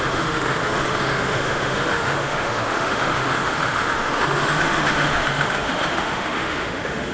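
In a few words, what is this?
car engine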